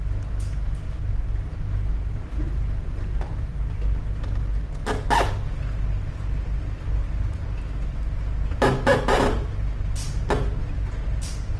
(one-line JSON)
{"title": "yard window - winter night, rain", "date": "2013-12-27 00:10:00", "latitude": "46.56", "longitude": "15.65", "altitude": "285", "timezone": "Europe/Ljubljana"}